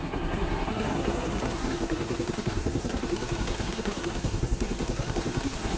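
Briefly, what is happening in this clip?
Helicopter in flight: rotor blades beating in a fast, even pulse over steady engine noise.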